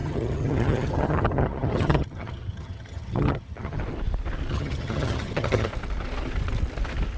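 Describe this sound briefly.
Mountain bike descending a rough dirt trail at speed: tyres rolling and skidding over dirt and roots, with the chain and frame rattling and wind buffeting the mounted action-camera microphone, in a dense, irregular clatter with many sharp knocks.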